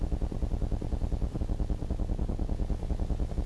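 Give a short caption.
Steady low electrical hum with a fast buzzing pulse.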